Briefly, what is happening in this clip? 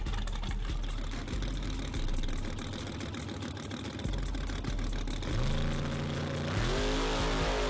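Fox-body Ford Mustang drag car's engine idling roughly with repeated throttle blips on the starting line.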